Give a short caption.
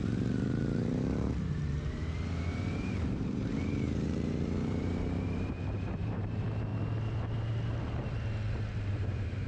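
Kawasaki Z900's inline-four engine pulling at low road speed.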